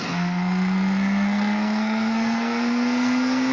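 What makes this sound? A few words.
car engine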